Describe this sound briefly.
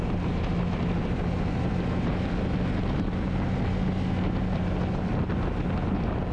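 Snowmobile engine running while riding, its pitch shifting a couple of times as the speed changes, with wind on the microphone.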